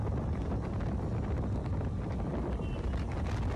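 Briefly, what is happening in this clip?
Motorcycles running at highway speed, with heavy wind rumble on the microphone.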